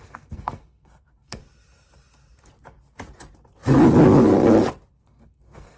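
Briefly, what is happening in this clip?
Cardboard mailer box being opened.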